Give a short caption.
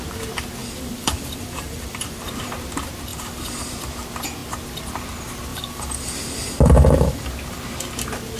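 Clicks and knocks of metal parts as a Robinair two-stage vacuum pump is taken apart by hand.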